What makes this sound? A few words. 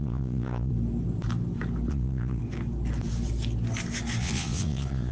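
hand mixer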